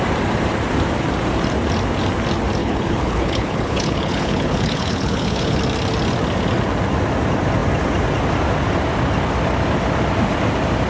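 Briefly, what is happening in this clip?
Diesel engines of parked decorated heavy trucks idling together, a steady drone.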